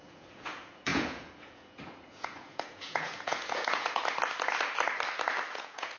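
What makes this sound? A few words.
applause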